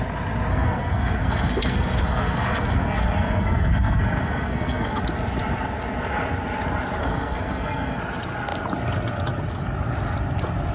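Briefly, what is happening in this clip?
Wind rumbling and gusting on the microphone.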